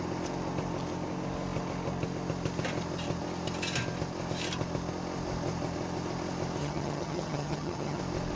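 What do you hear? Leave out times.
Dirt-bike engine running steadily.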